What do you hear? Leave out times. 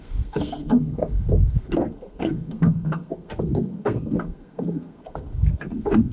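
Fly reel being wound in by hand, giving a string of irregular clicks and ticks, over water lapping against a small boat's hull and a few low thumps.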